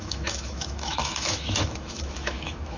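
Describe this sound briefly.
A person chewing and biting bread, with many small crunching clicks close to the mouth.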